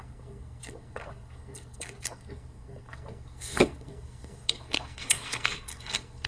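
Close-miked eating sounds: wet chewing with scattered mouth clicks and smacks. One loud smack comes about three and a half seconds in, and a quick run of sharper clicks follows it, over a steady low hum.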